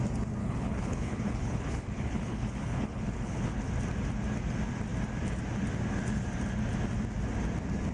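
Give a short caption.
N700-series Shinkansen heard from inside the passenger car while running at speed.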